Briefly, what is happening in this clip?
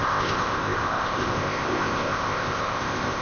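KiHa 47 diesel railcar's engine running at a steady idle, an even rumble with a constant hiss.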